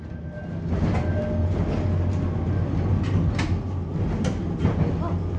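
Heritage electric tram rolling along its street rails: a steady low hum that grows louder about half a second in, with half a dozen sharp knocks as the wheels run over the track.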